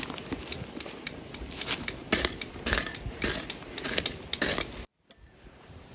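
Digging into dry, stony soil with a metal hand tool: irregular scraping, crunching and clinking strikes. These stop abruptly about five seconds in, leaving a faint hiss.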